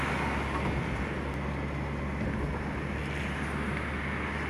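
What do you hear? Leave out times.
Road noise inside a small car's cabin while driving on a highway at about 80 km/h: a steady low drone with a hiss above it that swells and eases a few times.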